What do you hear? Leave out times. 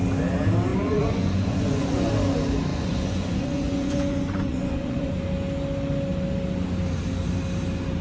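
Volvo EC220E excavator heard from inside the cab: the diesel engine running steadily under load while the hydraulics work through a dig-and-dump cycle.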